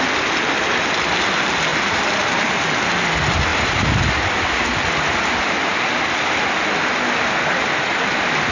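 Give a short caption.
Heavy rain pouring down in a steady, unbroken hiss.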